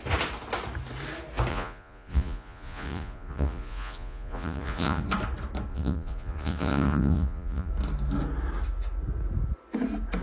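Footsteps, rustling and knocks of someone moving through a small room and handling a door, ending in a sharp click.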